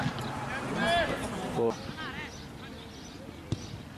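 Short, high-pitched shouted calls from voices around a football pitch, several in the first two and a half seconds, then a single sharp knock near the end.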